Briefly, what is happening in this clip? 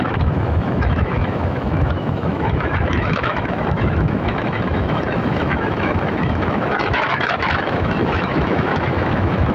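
Wind buffeting the microphone on a moving motorcycle, a steady rushing noise that swells now and then, with the bike's engine and road noise running under it.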